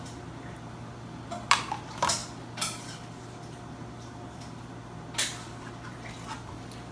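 Metal spoon clicking and scraping against a plastic yogurt cup: three quick clicks about one and a half to two and a half seconds in, and one more about five seconds in.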